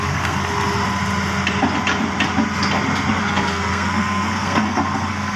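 Hitachi 210F excavator's diesel engine running steadily under hydraulic load, with a run of sharp cracks and knocks from the bucket breaking and chipping oil palm trunk wood between about one and a half and four and a half seconds in.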